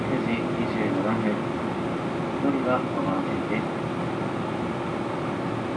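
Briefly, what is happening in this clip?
Steady running noise heard from inside a 485 series electric train's passenger car in motion, a constant rumble with a faint steady hum, with brief snatches of a voice over it.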